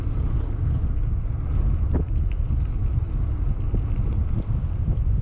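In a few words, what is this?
wind noise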